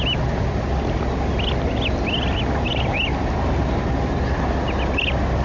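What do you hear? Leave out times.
A crowd of Muscovy ducklings peeping in many short, high chirps as they feed from a hand.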